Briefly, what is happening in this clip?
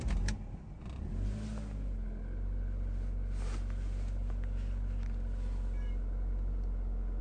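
A few sharp clicks.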